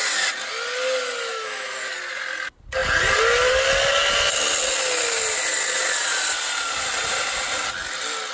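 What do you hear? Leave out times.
Cheap Harbor Freight chop saw cutting 1-inch square steel tube. There are three separate cuts, each a loud motor whine that sags in pitch as the blade bites into the steel. The cuts are separated by two sudden breaks.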